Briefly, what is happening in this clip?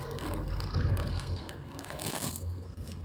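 Rustling, crunching handling noise from a hand rubbing a long-haired tabby cat's fur as it lies on gravel. It comes in several bursts.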